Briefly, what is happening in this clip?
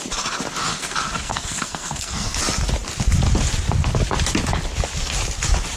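Horse hooves clopping and knocking on rocky ground as horses walk through brush.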